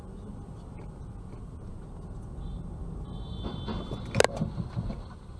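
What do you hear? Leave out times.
Steady dashcam engine and road noise.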